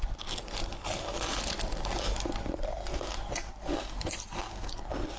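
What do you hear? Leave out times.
Ice coated in matcha powder being bitten and chewed close to the microphone: a dense, continuous run of crisp crunches and crackles.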